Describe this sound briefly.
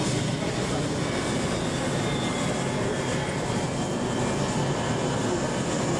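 Jet airliner's engines running as it taxis on the apron.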